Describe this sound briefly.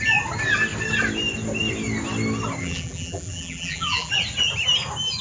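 A free-range flock of chickens and turkeys calling.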